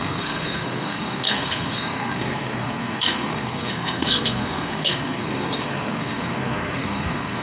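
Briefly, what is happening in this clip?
A steady high-pitched trill throughout.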